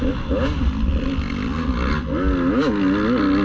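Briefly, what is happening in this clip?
Motocross bike engine ridden hard on a dirt track, heard from on the bike. The revs climb and fall over and over with the throttle.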